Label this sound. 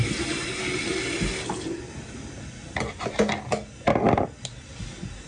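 water tap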